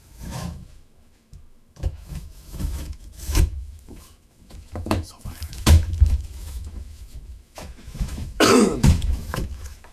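A large cardboard box being handled and opened on a table: a string of knocks and thumps as the box is moved and its lid lifted, with a louder scrape-like burst near the end as the lid comes open over the packing paper.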